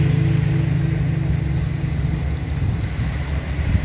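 Last strummed acoustic guitar chord ringing on and fading away over the first two or three seconds, over a rough low rumble of wind on the microphone.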